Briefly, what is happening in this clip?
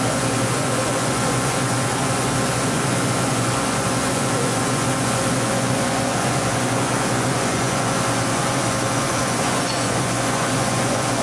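Steady machine hum with several constant tones over an even whir, from the powered-up OKK VP600 5-axis vertical machining center running.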